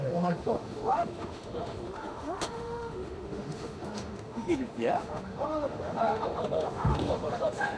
Soundscapes > Urban
Description of Sound This recording captures the bustling ambient soundscape of a flea market in Wallonia. The sound is a dense tapestry of fragmented conversations in French, laughter, and the general murmur of a crowd. It is punctuated by specific, distinct sounds such as a person coughing, a dog's loud breathing, and the background clatter of everyday market activities, creating a vivid sense of a busy, lived-in space. Macro This is an ambient recording of a flea market in Wallonia. Meso The sound is characterized by the hustle and bustle of a crowd, with a constant low murmur of many conversations. Specific events include fragments of human conversation, people bargaining with vendors, and the occasional distinct sound like a person coughing or a dog breathing loudly. Micro The soundscape is a complex mix of overlapping human voices, with some words intelligible and others blending into a steady low-frequency hum.
ambience, people, wallonia, fleamarket, atmosphere, ambient